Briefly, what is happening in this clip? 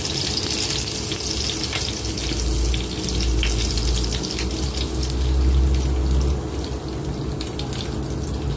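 Pork pieces pan-frying in hot oil in a nonstick frying pan.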